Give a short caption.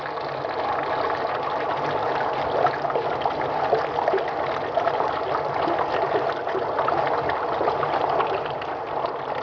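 Running water, a steady continuous splashing and trickling.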